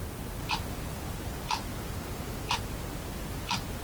Sound effects > Human sounds and actions
Steady ticking of a small clock, mechanical and rhythmic.
clock, foley, mechanical, tick, ticking